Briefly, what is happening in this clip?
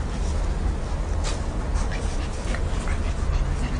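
Soft Coated Wheaten Terrier puppies playing on a tiled floor.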